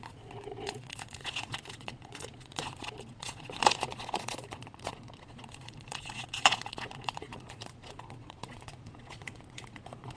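Foil-lined plastic wrapper of a Topps baseball card pack being torn open and crinkled in the hands: a run of sharp crackles, loudest about three and a half and six and a half seconds in.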